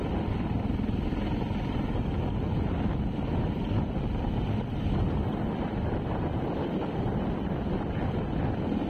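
Wind buffeting the phone's microphone as a steady rushing noise, over surf breaking on the beach.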